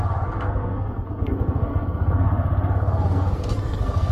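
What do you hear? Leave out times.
Yamaha FZ motorcycle engine running steadily as the bike rides along.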